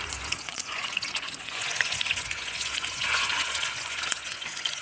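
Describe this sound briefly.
Soya kebabs frying in hot oil in an iron pan.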